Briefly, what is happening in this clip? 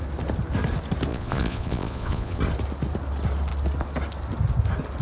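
A horse's hoofbeats on the sand footing of a round pen as it canters under a rider, a continuous run of beats over a low steady rumble.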